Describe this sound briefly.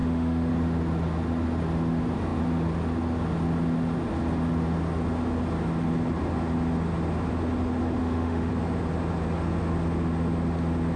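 Cockpit sound of a DHC-6 Twin Otter in level flight.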